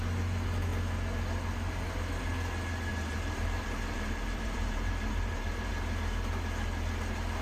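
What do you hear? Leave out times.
Road vehicle travelling, a steady low rumble of engine and road noise.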